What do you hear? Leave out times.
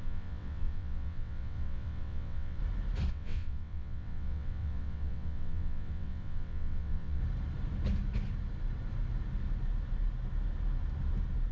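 2023 Kia Sorento hybrid on the move: a steady low rumble of road and tyre noise with a faint running hum, broken by a few light clicks.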